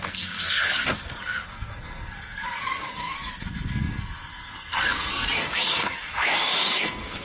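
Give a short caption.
Losi Baja Rey RC trophy truck on a 3S LiPo, its brushless motor and drivetrain whining up and down in pitch as the throttle is worked again and again. Short bursts of tyre and dirt noise come as it lands and slides.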